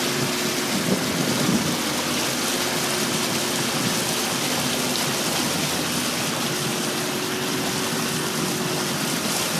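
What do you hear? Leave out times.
Steady rush and splash of river water along the hull of a moving felucca, with a faint, wavering hum underneath.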